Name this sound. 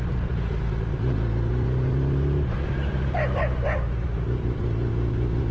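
motorcycle engine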